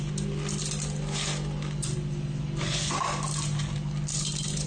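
Dry basmati rice grains rustling and pattering as a hand scoops them up and lets them fall back into a stainless steel pot, in a few soft brief pours, the loudest about three seconds in. A steady low hum runs underneath.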